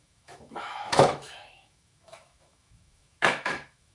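Rigid clear plastic packaging tray from a boxed action figure being handled, crackling loudly about a second in, then two sharp knocks in quick succession near the end as it is set down on the table.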